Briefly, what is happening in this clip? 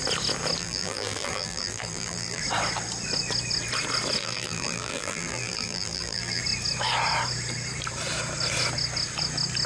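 Insects chirping in rapid, even pulses over a steady high buzz. A few short wet smacks and slurps of someone eating noodles and chewing mushroom break through now and then.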